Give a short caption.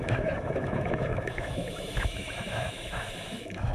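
Scuba diver breathing underwater through a regulator.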